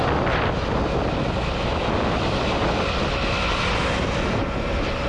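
Auto-rickshaw (tuk-tuk) under way: its small engine running steadily, with road noise and wind on a microphone held out the side of the cab.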